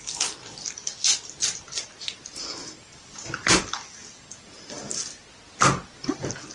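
Kitchen knife cutting up a pike on a wooden cutting board, with scattered short knocks and clicks; the loudest knocks come about three and a half and five and a half seconds in.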